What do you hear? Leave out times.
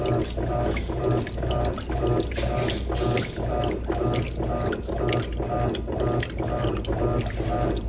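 Electrolux Turbo Economia top-loading washing machine in its wash cycle, water sloshing in the tub in a steady, even rhythm as the load is agitated.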